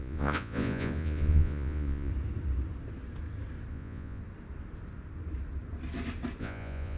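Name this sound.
ambient noise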